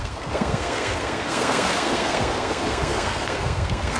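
Water sloshing and splashing around African elephants wading and bathing in a waterhole, with wind buffeting the microphone in low rumbles. The water noise swells a little about one and a half seconds in.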